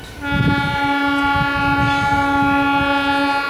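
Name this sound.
train horn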